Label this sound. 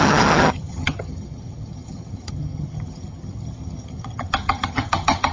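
traffic, bottle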